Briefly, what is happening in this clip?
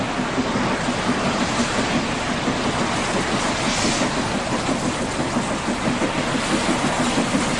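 Steam locomotive (BR Standard Class 4 4-6-0 75069) working a train.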